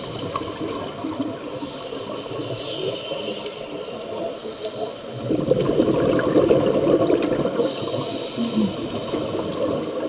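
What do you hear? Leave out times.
Scuba diver's breathing heard through an underwater camera housing.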